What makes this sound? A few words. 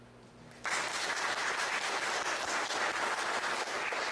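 audience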